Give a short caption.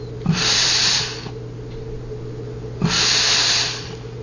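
Compressed air blown in five hissing bursts, most opening with a click, into the forward clutch feed circuit of a 4L60E automatic transmission through an air test plate.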